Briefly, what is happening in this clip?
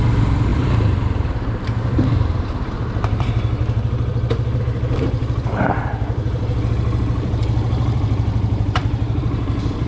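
Motorcycle engine running as the bike rides in.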